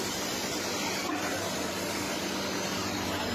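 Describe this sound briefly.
Steady background hum and hiss.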